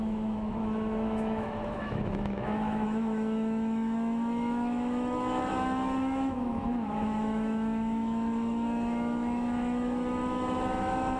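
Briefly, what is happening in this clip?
Race car engine heard from inside the stripped cabin, running hard under load. Its pitch climbs slowly, with about five short dips where the note drops and recovers.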